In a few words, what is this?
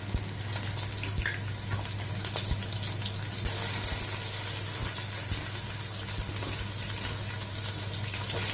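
frying onions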